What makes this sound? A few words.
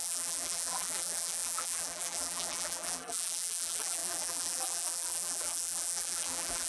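packaging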